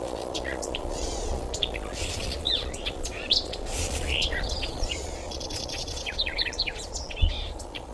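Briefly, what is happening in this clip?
Woodland birds calling, many short chirps and trills overlapping throughout, over a steady soft background noise.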